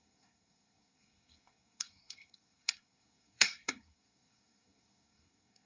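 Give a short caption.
Hen eggs being cracked and separated by hand over small ceramic bowls: scattered sharp clicks and knocks of eggshell.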